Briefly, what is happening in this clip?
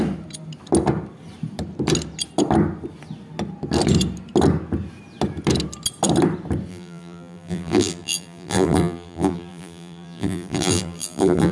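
Steel pipe wrench clacking against the plastic hex nut of a water tank's outlet nipple as the nut is worked round in short turns.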